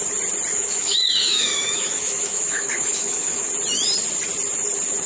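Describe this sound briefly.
Steady high-pitched insect trill with birds calling over it.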